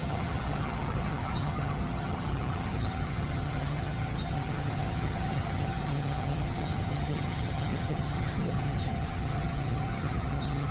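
Distant diesel locomotive running slowly along the track, heard as a steady low rumble with a steady hum. A short high chirp repeats about every one and a half seconds over it, and there is a brief thump about six and a half seconds in.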